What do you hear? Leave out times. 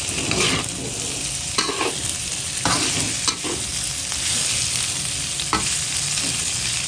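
Beef slices, onions and chilies sizzling in a wok while a metal spatula stirs and turns them.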